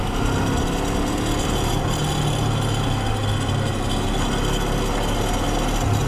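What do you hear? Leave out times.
Kawasaki Versys 250 parallel-twin motorcycle engine running steadily while riding, with road and wind noise.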